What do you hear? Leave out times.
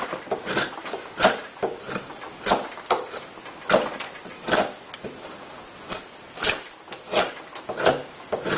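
Gerber Profile fixed-blade knife with a 420HC steel blade shaving curls off a wooden post.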